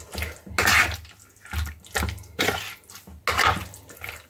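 A spoon being worked through raw chicken pieces in a thick yogurt and chilli-garlic paste marinade, in a plastic bowl. It makes a run of short, wet squelching strokes, about one or two a second, with the loudest about three-quarters of the way through.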